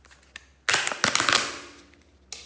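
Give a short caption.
Old slime being pried out of a clear plastic tub with a metal fork and dumped into a plastic bag: irregular plastic crinkling, clicks and knocks.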